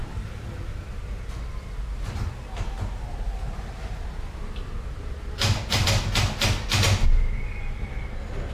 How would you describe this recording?
rewriting 18 textual fragments, written at Karl Liebknecht Straße 11, Berlin, part of ”Sitting by the window, on a white chair. Karl Liebknecht Straße 11, Berlin”, window, wind, typewriter, leaves and tree branches, yard ambiance